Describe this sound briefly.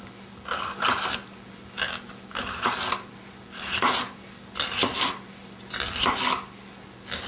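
A kitchen knife slicing a yellow bell pepper into strips on a wooden cutting board.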